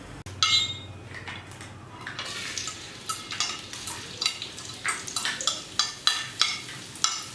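A loud clatter about half a second in, then a metal fork tapping and scraping on a ceramic plate about three times a second as minced shallot and garlic are pushed off it into a wok, over a light sizzle from the wok.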